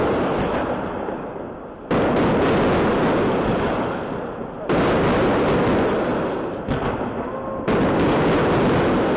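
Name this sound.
fireworks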